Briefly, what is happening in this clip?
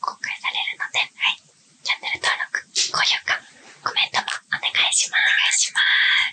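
Soft whispered talking close into a binaural ear-shaped ASMR microphone, in short phrases with brief pauses.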